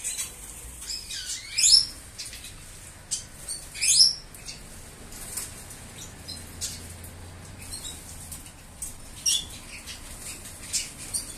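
Small caged finches chirping and fluttering their wings, with scattered short high calls and two louder rising calls about one and a half and three and a half seconds in.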